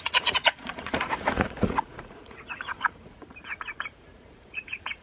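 A Freedom Ranger meat chicken gives short clucks in several little clusters while sitting in a wooden basket on a scale. Before the clucks come a burst of rustling and a thump in the first two seconds.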